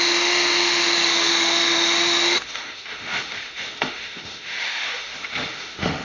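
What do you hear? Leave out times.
Electric circular cutter cutting pleated mesh window-screen.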